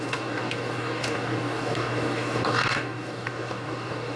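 Steady low electrical hum with faint scattered light clicks, and a brief louder crackle of clicks about two and a half seconds in.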